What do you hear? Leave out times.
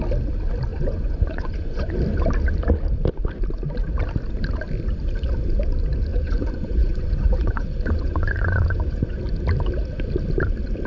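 Underwater noise through an action camera's waterproof housing.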